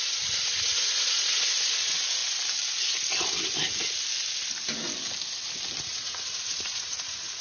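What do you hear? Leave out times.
Beef burger patties and bacon sizzling steadily on a gas grill's flat-top griddle.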